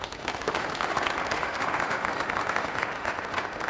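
Audience applauding: many hands clapping together, starting suddenly and beginning to die away near the end.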